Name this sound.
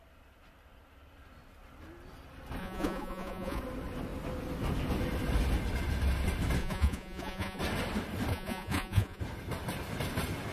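freight train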